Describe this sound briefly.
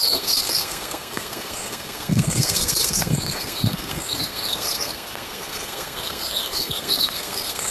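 High, thin bird chirps repeated throughout.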